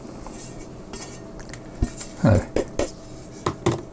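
Several sharp metallic clinks and knocks in the second half, from metal lamp parts and the heavy metal base plate being handled and set down on a workbench mat.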